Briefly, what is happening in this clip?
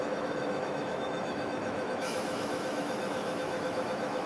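East Rail Line electric train at the platform, with a steady hum throughout.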